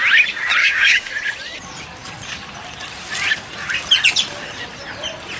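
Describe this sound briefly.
Wattled starling calling.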